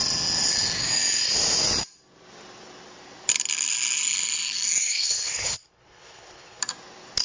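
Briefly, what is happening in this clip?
Steel, a knife blade among it, pressed against the spinning grinding stone of a homemade bench grinder driven by a DC treadmill motor, giving a harsh, high-pitched grinding with a ringing edge.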